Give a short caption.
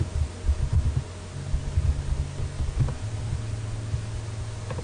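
Low steady hum with irregular dull thumps and faint clicks, typical of keyboard typing picked up by a computer's microphone.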